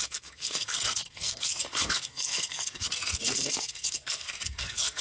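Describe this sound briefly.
Plastering tools scraping and rubbing over fresh cement mortar in many short, irregular strokes: a trowel and a straight batten being worked along a wall's border.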